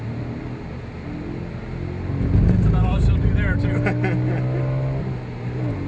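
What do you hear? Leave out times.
Cabin sound of a 2009 Audi RS4's V8 accelerating hard on a race track. Its engine note climbs in pitch and drops back at each upshift, over tyre and road noise.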